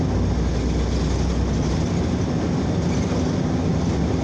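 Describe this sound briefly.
Inside a LiAZ-5292.22 city bus under way: steady hum of the diesel engine and drivetrain over road and body noise.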